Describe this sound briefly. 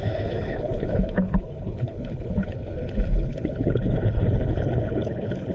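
Steady muffled underwater rumble.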